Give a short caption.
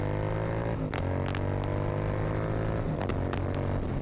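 Royal Enfield Continental GT 650's parallel-twin engine through a Moto Torque aftermarket exhaust, under downshifts on the move.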